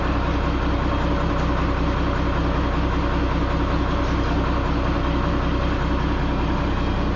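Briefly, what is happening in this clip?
Fishing boat's engine running steadily at a constant speed, with a strong low hum.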